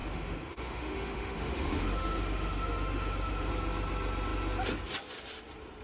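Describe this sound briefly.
Heavy diesel garbage truck running while its hydraulic side-loader arm lifts and tips a wheelie bin: the engine runs up loud with a steady whine in long stretches as the lifter works, drops back in between, and a few sharp knocks mark the arm and bin moving.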